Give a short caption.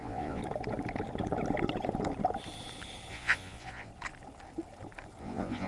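Scuba diver breathing through a regulator at a slow, even rate: a short hiss on each inhale and a longer bubbling rumble on each exhale, about five breaths in all.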